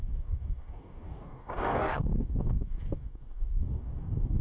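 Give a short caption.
Wind and rubbing buffeting the microphone of a body-worn action camera as a rope jumper hangs and swings on the rope: a string of irregular loud thumps and gusts.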